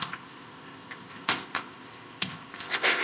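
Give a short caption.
Small metal clicks and knocks of a screwdriver and screws working on the metal laser-head bracket.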